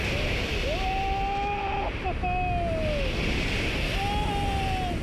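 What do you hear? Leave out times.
Heavy wind rush over the microphone of a tandem paraglider flying steeply banked turns, constant throughout.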